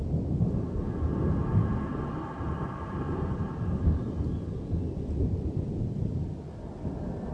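Thunder rolling in a long, continuous low rumble that swells and ebbs without a sharp crack.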